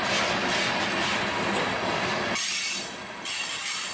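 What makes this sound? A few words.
freight train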